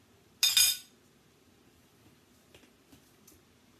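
A metal fork clinks and scrapes against a plate in one short, loud clatter with a ringing tone about half a second in, followed by a few faint taps.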